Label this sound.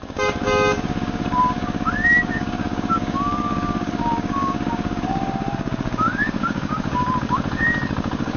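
engine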